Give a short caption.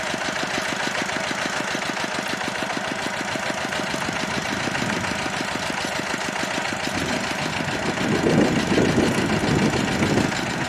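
Engine of a pond-draining water pump running steadily with a fast, even knocking rhythm.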